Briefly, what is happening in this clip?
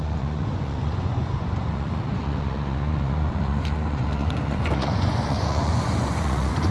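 Road traffic at a railroad grade crossing: cars and a pickup driving by, a steady rumble of engines and tyres.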